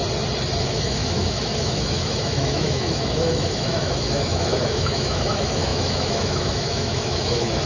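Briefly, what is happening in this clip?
Bathroom sink tap running steadily onto clothes being scrubbed by hand, a constant rush of water.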